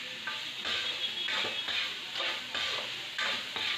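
Metal spatula stirring and scraping sautéed milkfish meat and vegetables around a wok, with sharp scrapes every half second to a second over a steady sizzle of frying.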